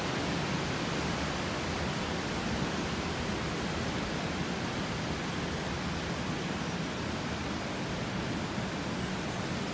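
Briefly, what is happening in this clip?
Water of the Tambre river rushing steadily over and around rocks, an even, unbroken rush of running water.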